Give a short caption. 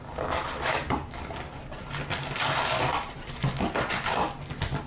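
A cardboard hobby box of hockey cards being opened and its packs handled, with scattered taps and rustles.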